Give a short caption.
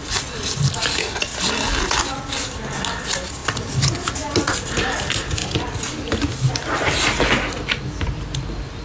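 Card stock crackling and clicking as it is wound tight on a slotted quilling tool and squeezed between the fingers.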